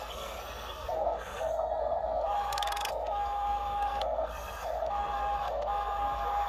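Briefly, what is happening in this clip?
Small electric drive motors of a Huina RC crawler bulldozer whining in short stop-start bursts, several times in a row, as it is driven on its tracks.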